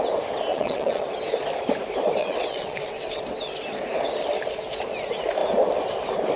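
Small birds chirping: many short, quick calls, some rising and some falling, over a steady low rushing noise.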